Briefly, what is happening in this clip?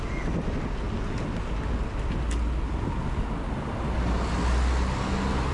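Wind rushing over the microphone of a camera on a moving road bike.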